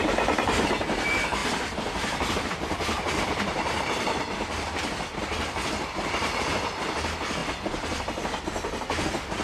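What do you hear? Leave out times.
Container freight train hauled by an EH500 electric locomotive approaching and passing.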